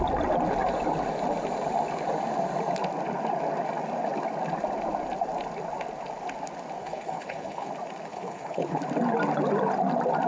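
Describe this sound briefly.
Scuba regulator exhaust bubbles gurgling and rushing, heard through an underwater camera's microphone.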